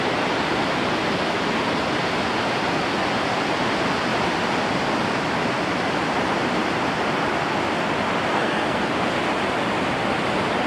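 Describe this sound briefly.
Ocean surf breaking along the shore: a steady, even rush of waves.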